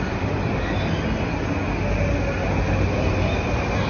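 JR Yamanote Line commuter train crossing the steel girder bridge overhead: a steady rumble of wheels on rails, with street traffic underneath.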